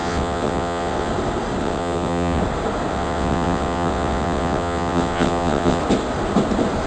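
Vitória–Minas Railway (EFVM) passenger train running at speed, heard from beside its car: a steady rumble of wheels on rail. From about five seconds in come several sharper knocks.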